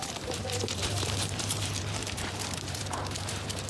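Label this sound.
goat hooves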